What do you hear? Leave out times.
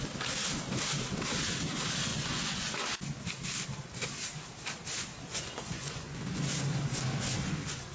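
Irregular rustling and scraping strokes, as of brush and dry leaves being worked, in bursts through most of the stretch, over a low steady hum.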